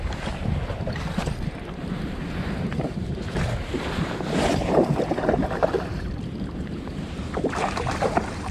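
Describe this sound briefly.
Water lapping and splashing around a plastic fishing kayak, with wind buffeting the microphone and irregular knocks from the hull and tackle.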